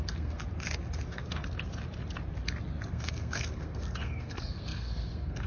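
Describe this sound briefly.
Groundhog biting and chewing kernels off an ear of corn: a run of irregular, short crunching clicks.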